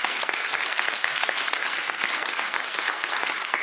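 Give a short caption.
Small audience applauding: many hands clapping steadily.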